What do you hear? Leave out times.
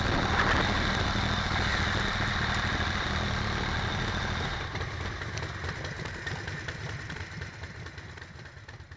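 BMW K1200R Sport's inline-four engine running at low revs, with wind rush over the bike-mounted microphone.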